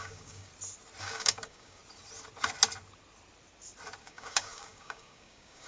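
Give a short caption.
Push cable of a sewer inspection camera being fed into a four-inch sewer line and worked back and forth, making irregular clicks and rattles.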